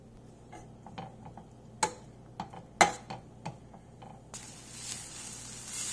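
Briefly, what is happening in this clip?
A few sharp clicks of a spatula against a stainless steel frying pan as butter goes in with sautéed onions.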